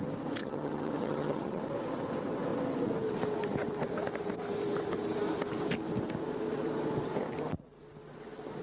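Water bus (vaporetto) engine running with a steady hum, recorded on an old Super 8 sound track. The sound drops abruptly near the end and comes back up gradually.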